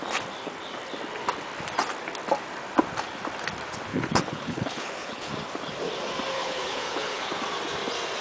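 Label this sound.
dog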